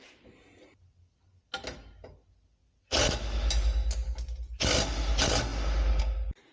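Handheld cordless power driver spinning a bolt through a steel tractor step bracket in two runs of a few seconds, with a short break between them, while the nut is held with a wrench.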